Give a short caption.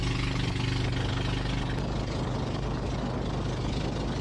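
A pump boat's engine running steadily under way, with wind buffeting the microphone.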